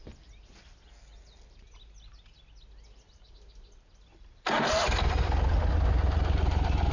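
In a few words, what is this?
boat motor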